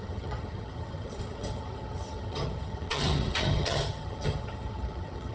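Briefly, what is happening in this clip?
Sharp knocks and clunks in a kitchen.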